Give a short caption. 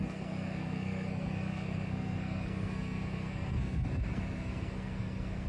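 Mack RD688S dump truck's diesel engine idling steadily, with a few low gusts of wind on the microphone.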